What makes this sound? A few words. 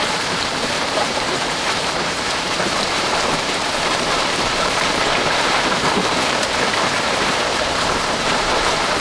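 rain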